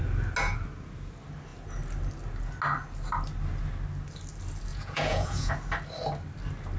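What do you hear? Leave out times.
A steel spoon scrapes and knocks against a cooking pan and a serving bowl as cooked vegetable mixture is spooned out, with a handful of sharp clinks.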